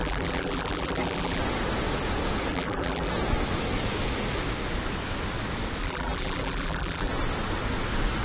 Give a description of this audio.
Facing streams and waterfalls, On the bank